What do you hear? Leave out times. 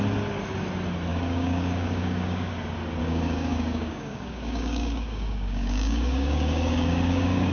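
CAT D6R XL bulldozer's diesel engine working under load as the dozer pushes soil. Its pitch sags and climbs back up several times as the load and direction change, with a few sharp clanks.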